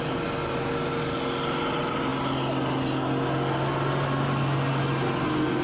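Heavy diesel truck engine running with a steady low drone, over a wash of road noise.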